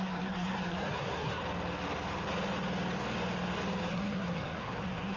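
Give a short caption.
Yamaha F5 5 hp single-cylinder four-stroke outboard idling steadily while it burns off the last fuel in its carburettor. The engine is new and not yet run in, so it is kept off high throttle.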